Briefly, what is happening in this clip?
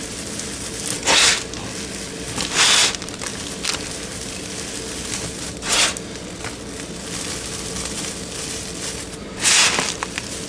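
Hands squeezing and crumbling a pink crumbly material mixed with confetti.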